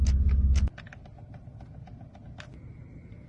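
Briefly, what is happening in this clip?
Rapid, irregular clicking of a car's steering-column stalk being flicked through its switch positions, over a low steady cabin rumble.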